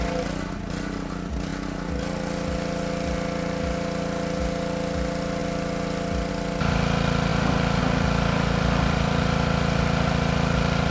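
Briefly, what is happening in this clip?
Small gasoline engine of a pressure washer running steadily under load, with the hiss of the water spraying from the wand.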